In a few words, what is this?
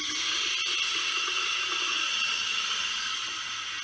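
water tap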